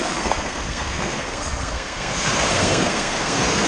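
Shallow sea water washing and lapping, with wind noise on the microphone; the wash grows louder a little past halfway.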